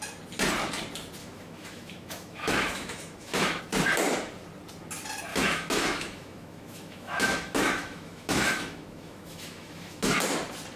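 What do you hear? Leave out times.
Boxing gloves hitting a hanging heavy punching bag in fast combinations: clusters of two to four sharp thuds, with short pauses between them.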